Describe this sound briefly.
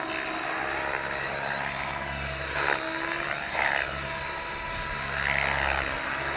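Radio-controlled 3D helicopter flying aerobatics overhead: a steady motor and rotor whine whose pitch bends as the model swoops and passes, with repeated swells of rotor-blade whoosh during the hard manoeuvres.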